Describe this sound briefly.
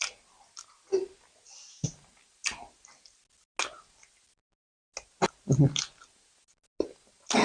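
People chewing soft, sugar-dusted jam doughnuts close to the microphone: scattered small mouth clicks and smacks.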